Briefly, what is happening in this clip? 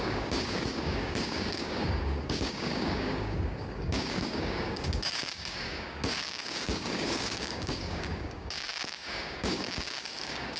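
Klasek Signature Range 36-shot, 30 mm consumer fireworks cake firing its shots in quick succession.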